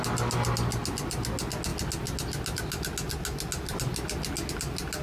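CRT rejuvenator bombarding the picture tube's green cathode, giving a rapid, even train of sharp clicks, about eight a second, that stops at the very end. This is a test of a tube whose green gun will not light, which the technician takes for a weak or failed picture tube.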